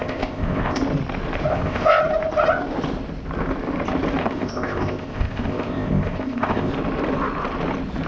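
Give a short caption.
Mountain bike ridden fast over a dirt trail: tyres on dirt and the bike rattling and knocking over bumps, with wind rushing over the helmet camera's microphone.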